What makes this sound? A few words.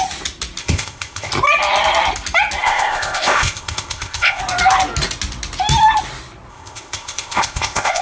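dog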